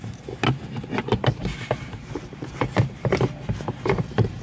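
Handling noise from a phone being hung up and fixed in place: a run of irregular clicks and knocks close to the microphone.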